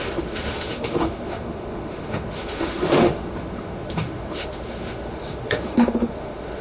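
A few sharp knocks of things being handled in a small room: one loud knock about two and a half seconds in and two more in quick succession about five and a half seconds in.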